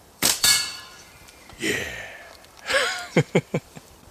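A slingshot shot: two sharp cracks about a fifth of a second apart, the rubber bands snapping on release and the shot striking the target, the second with a brief ringing. A man's short "yeah" and a burst of laughter follow.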